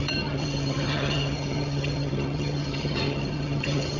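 A spoon clinks once against a ceramic soup bowl, a short ringing strike about a third of a second in, followed by a few fainter taps and scrapes.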